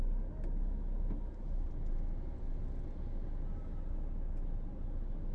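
Steady low rumble of a 2022 DAF XF 480 lorry's diesel engine running, heard from inside the cab with the window closed. There is a faint click less than a second in.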